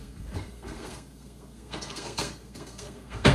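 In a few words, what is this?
spatula stirring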